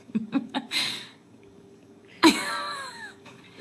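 A single whining cry about halfway through, falling in pitch and lasting just under a second. It follows a few faint clicks and a brief hiss about a second in.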